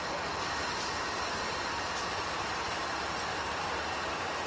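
BNSF freight train's diesel locomotives passing close at speed: a steady, loud din of engines and steel wheels on rail, with faint sharp ticks about once a second.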